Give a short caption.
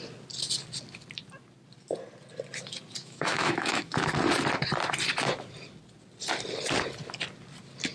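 Boiled crawfish being peeled by hand: light clicks of shell.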